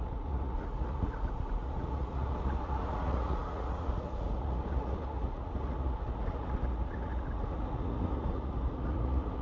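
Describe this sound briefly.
Honda X-ADV's 745 cc parallel-twin engine under way on the road, mixed with heavy wind noise on the camera microphone.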